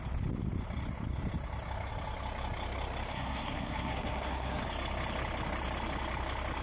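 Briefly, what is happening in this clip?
DAF XF 105.460 tractor unit's 12.9-litre six-cylinder PACCAR MX diesel idling steadily with a low hum.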